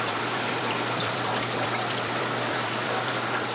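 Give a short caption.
Steady rush of circulating water from saltwater aquarium filtration, with a constant low pump hum underneath.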